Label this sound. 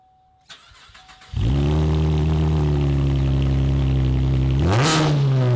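car exhaust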